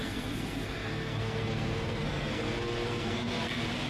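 Steady low hum of a running machine in the room, with a faint even hiss and no distinct events.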